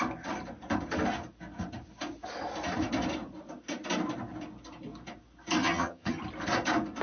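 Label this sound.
metal parts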